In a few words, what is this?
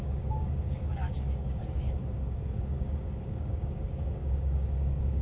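truck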